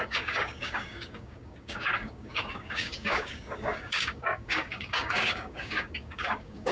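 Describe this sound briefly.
Irregular clatter and rustling of items being handled and moved about on a wooden shelf, short knocks and scrapes at uneven intervals.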